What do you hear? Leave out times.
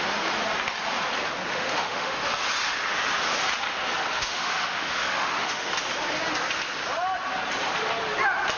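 Ice hockey game in an arena: a steady din of shouting voices over skates scraping the ice, with scattered knocks of sticks and puck.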